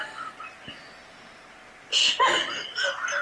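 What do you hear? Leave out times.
A woman laughing heartily in several bouts, with short pauses between them.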